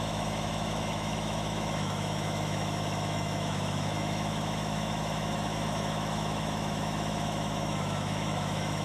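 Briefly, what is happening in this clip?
Kubota BX25D compact tractor's three-cylinder diesel engine running steadily while the backhoe is operated, its note shifting slightly a few times.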